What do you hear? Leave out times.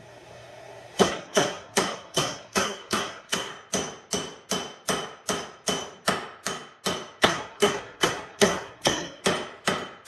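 Hammer striking a drift that bends the flange of a 0.072-inch steel bracket over a forming block clamped in a vise, each blow ringing metallically.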